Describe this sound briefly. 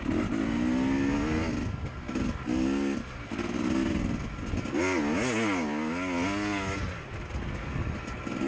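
KTM dirt bike engine being ridden along a trail, revving up and falling back again and again as the rider works the throttle and gears.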